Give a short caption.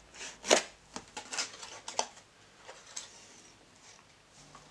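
Small cardboard box being slit open with a knife and its flaps pulled open by hand: a run of irregular scrapes, rustles and taps of cardboard and tape.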